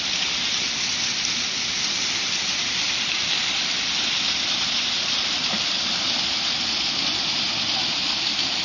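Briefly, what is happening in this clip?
Thin waterfall pouring down a rock face into a shallow pool: a steady splashing hiss of falling water.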